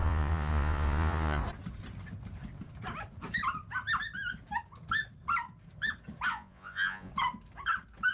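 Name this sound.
dog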